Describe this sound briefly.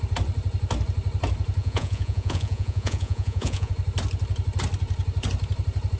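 Side-by-side UTV engine idling steadily.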